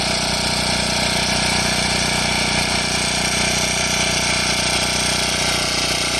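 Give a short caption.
Engine of a 9HP agri cart power weeder running steadily and loudly.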